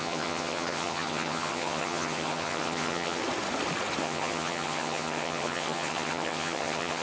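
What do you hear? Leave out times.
Shallow mountain stream rushing and splashing over rocks in small rapids: a steady, even water noise with no breaks.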